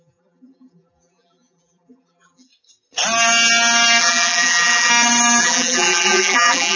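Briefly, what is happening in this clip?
A Hammer Flex rotary tool drilling through a popsicle stick.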